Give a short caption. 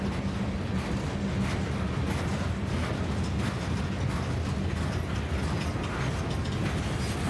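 Freight boxcars rolling past on jointed rail: a steady rumble of steel wheels on the track with scattered clicks and clanks from the cars' running gear.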